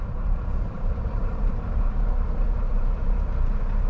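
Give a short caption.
Tractor-trailer's diesel engine running with a steady low drone as the truck crawls along at about 5 km/h. A few brief sharp sounds rise above it.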